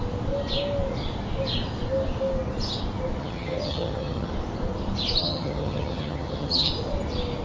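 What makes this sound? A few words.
bird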